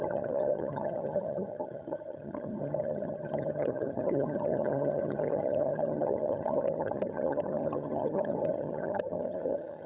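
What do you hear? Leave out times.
Muffled underwater noise in a swimming pool, heard from a camera submerged in its housing: a steady hum mixed with gurgling water.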